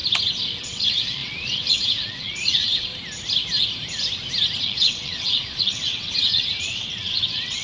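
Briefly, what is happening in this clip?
Dawn chorus: many birds chirping, with short calls repeating over and over and scattered rising and falling whistles, over a low steady background.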